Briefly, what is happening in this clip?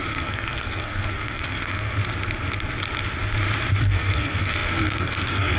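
Skis running over snow with wind rushing past a helmet-mounted camera: a steady hiss over a low rumble.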